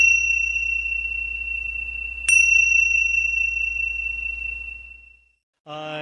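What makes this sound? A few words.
bell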